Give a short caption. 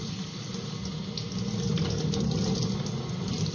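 Kitchen tap running into a sink as water is splashed on the face to wash off makeup.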